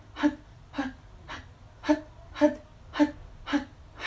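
A woman's voice giving short, forceful "hat" exhalations in a steady rhythm, about two a second, each a sharp puff of breath as the belly is pulled in.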